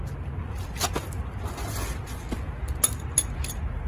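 A few light clicks and two small metallic clinks about three seconds in, as small parts are handled, over a steady low background rumble.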